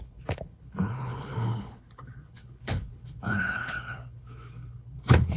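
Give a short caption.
Hands working a pinball machine's coin door and test button: a few sharp clicks and thunks.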